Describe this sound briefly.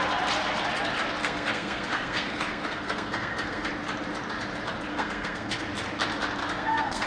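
Scattered hand clapping from a small crowd, irregular sharp claps over a steady low hum.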